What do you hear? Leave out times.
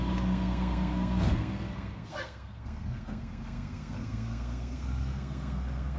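Old Mack rear-load garbage truck's diesel engine running steadily while the Leach body's cart tipper is worked.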